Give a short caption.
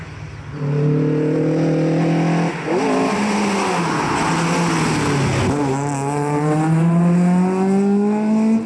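Rally cars at full throttle passing by, engines revving hard through the gears. The pitch climbs repeatedly and drops sharply at each shift or lift.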